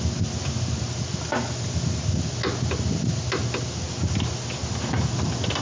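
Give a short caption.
Irregular sharp clicks and taps, about eight to ten of them, over a steady low hum.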